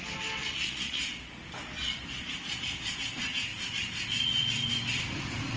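Continuous rubbing and scraping on a motorcycle alloy wheel rim, as it is worked by hand before a tubeless tyre is fitted.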